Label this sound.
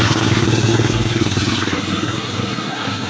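motorcycle engine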